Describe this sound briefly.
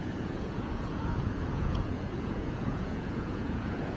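Steady outdoor background noise, mostly a low rumble with no distinct events.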